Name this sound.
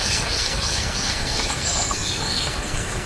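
rain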